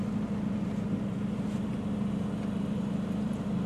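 Steady low hum of a running car heard from inside its cabin, an even drone with no other events.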